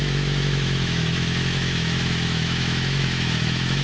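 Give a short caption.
2023 BMW S1000RR's inline-four engine, with an Akrapovic full exhaust, idling and being blipped on the throttle.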